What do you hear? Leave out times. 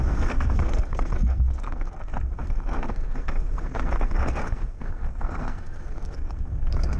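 Mountain bike riding down a dry dirt trail: wind rumbles on the microphone while the tyres crunch over dirt, stones and dry leaves and the bike rattles.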